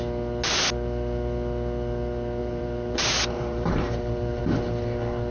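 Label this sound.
mains hum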